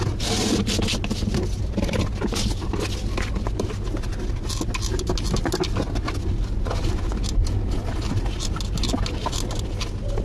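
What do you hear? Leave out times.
Close-up handling noises on a tabletop: a small cardboard juice carton and a piece of burlap being picked up and handled, giving scattered sharp clicks and light rustling. It opens with a moment of dead silence.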